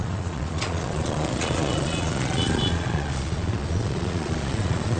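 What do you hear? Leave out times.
Street traffic, mostly motorbikes and cars passing, a steady low rumble, with a few short high beeps.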